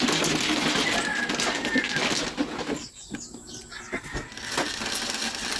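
Plastic mahjong tiles clattering and rattling as they are swept into the centre opening of an automatic mahjong table, dying away about two and a half seconds in to a few scattered clicks.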